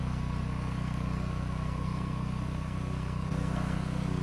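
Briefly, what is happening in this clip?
Earthquake Victory rear-tine tiller's small gas engine running under load as the tines churn hard, compacted clay soil. The engine note holds steady, with a few shifts in pitch and loudness as the load changes.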